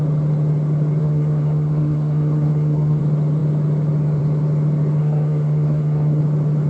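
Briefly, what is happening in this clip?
A steady low hum with fainter overtones above it, over a faint hiss.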